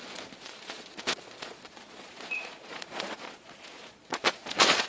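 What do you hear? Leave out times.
Rustling and crackling handling noise.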